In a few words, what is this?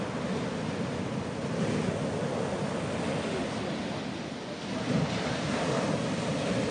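ocean waves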